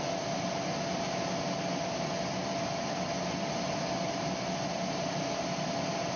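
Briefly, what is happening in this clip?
Kaeser CS 121 100 hp three-phase rotary screw air compressor with a rebuilt airend, running loaded: a loud, steady machine drone with one constant tone over a hiss.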